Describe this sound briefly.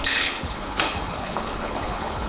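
Food frying in a wok on a gas stove, with a steady sizzle and the clinks and scrapes of a metal spatula stirring it.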